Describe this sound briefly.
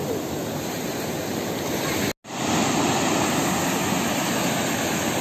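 Steady wash of sea surf breaking on the shore.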